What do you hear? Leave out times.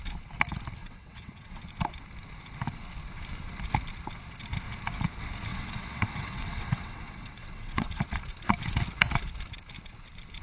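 Mountain bike riding fast down a rough dirt trail: a steady rumble of wind and tyres.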